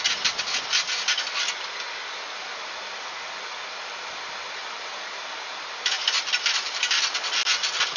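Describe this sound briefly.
Steady airflow hiss in a Boeing 737 cockpit on approach, with two bursts of rapid mechanical clicking.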